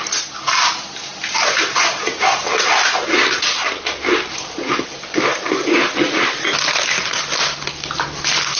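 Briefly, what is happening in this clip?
Close-miked eating sounds: a chocolate chip cookie bitten and chewed with many crunchy crackles.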